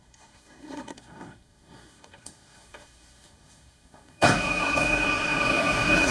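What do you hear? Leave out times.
Twin-shaft shredder running.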